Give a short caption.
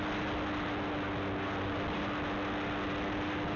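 Onboard sound of a model airplane's motor and propeller in flight, under heavy wind rush on the microphone.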